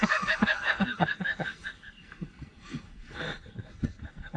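Several men laughing at a joke, a burst of rhythmic laughter at first that trails off into scattered chuckles.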